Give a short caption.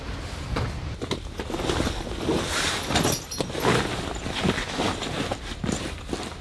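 Hands-on tent pitching: tent fabric rubbing and rustling, with scrapes, knocks and clatters of poles and fittings.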